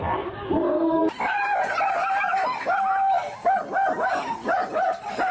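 A dog barking in a quick run of high-pitched barks, about three a second, starting about a second in.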